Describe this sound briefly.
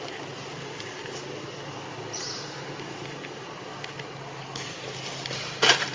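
Outdoor ambience: a steady faint hiss with one short high chirp.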